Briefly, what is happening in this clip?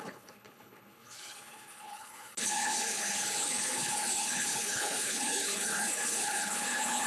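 Steel pipe clamps being loosened and lifted off a glued board: a string of short rising-and-falling metallic squeals and sharp knocks.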